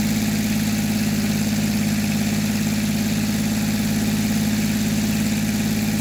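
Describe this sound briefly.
Sawmill's power-unit engine running steadily at a constant speed, an even drone that does not change.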